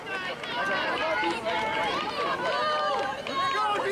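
Several voices talking and calling out at once, overlapping chatter with no clear words.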